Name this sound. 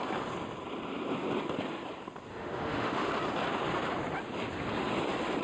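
snowboard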